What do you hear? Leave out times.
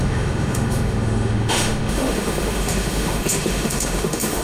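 A block of instant noodles softening in hot water in a metal kadai over a gas burner: faint, with a low steady hum underneath.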